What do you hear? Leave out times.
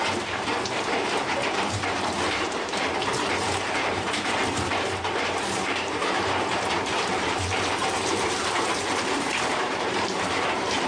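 Tap water running and splashing while slimy eels are rinsed and rubbed by hand in a sink and steel bowls, a steady wet splashing with many small slaps and drips.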